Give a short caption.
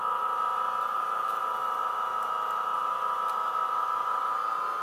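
Vileda rechargeable electric sweeper running, its brush motor giving a steady whine as it is pushed over short-pile carpet, picking up scattered debris.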